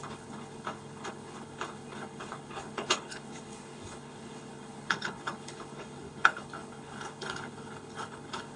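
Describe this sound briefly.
Scattered small clicks and taps of a metal screening-can cover being worked loose and lifted off a circuit-board module.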